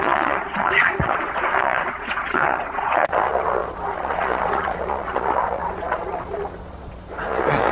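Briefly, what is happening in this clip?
Water splashing as a swimmer surfaces and swims to a dock.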